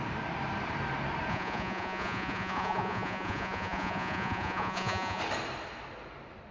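Electric trolley of a 10-tonne overhead bridge crane running along the girder with a load hanging from its hook: a steady mechanical drone with a faint whine. A brief knock comes about five seconds in, and the running sound dies down near the end.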